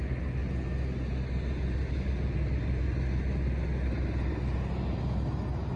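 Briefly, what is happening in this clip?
Aircraft de-icing.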